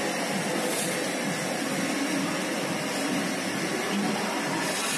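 Steady hissing of deep-frying on the stove: a luchi frying in hot oil in an iron kadai.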